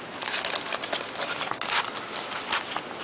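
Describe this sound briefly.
Paper and card pages being handled while a booklet is hand-sewn with needle and thread: scattered light rustles, taps and scrapes.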